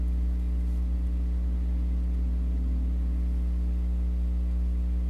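A steady low background hum that holds one level throughout, with no distinct handling sounds heard over it.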